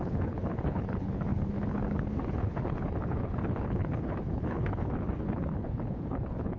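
Car driving along a narrow, patched asphalt road: steady engine and tyre noise with wind buffeting the microphone and frequent small knocks from the road surface.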